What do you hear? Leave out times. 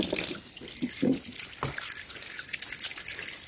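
Water pouring from a split-bamboo pipe and splashing over hands and meat being washed. It begins as irregular splashing with a couple of knocks.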